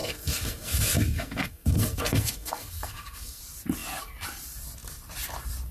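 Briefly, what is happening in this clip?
A vintage paperback book being handled and pressed after its loose spine has been glued back on, its card cover and pages rubbing and rustling.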